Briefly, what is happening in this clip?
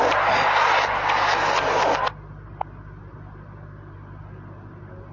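A loud, steady rushing noise from a TV advert's soundtrack played in reverse.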